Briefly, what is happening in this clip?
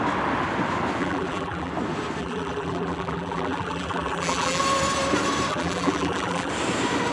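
Freight cars of a passing train rolling by with a steady rumble and wheel clatter.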